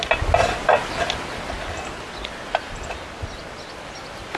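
Several sharp metallic clicks and clinks in the first second from hands working the steel ratcheting friction brake, then a few faint ticks.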